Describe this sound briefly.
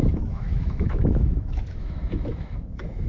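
Fishing boat underway with wind buffeting the microphone and scattered knocks.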